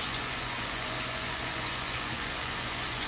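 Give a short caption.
Tetra Waterfall Globe aquarium's filter bubbling and trickling steadily.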